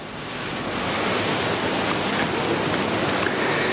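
Audience applauding, swelling over the first second and then holding steady.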